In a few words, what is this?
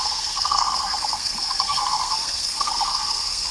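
barbet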